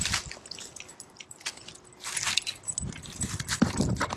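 Handling noise as a small brown trout is landed into a mesh landing net: rustling, knocks and rattling clatter in uneven bursts, with the trout flopping in the net near the end.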